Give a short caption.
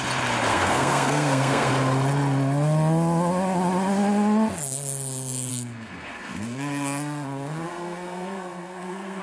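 Rally car engine driven hard on a snow stage, its pitch climbing and dropping with each gear change.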